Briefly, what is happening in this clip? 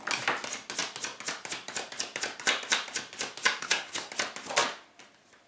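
A deck of tarot cards being shuffled in the hand.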